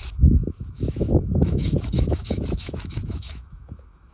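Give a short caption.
Wooden arrow shaft being scraped with a small hand tool in quick repeated strokes.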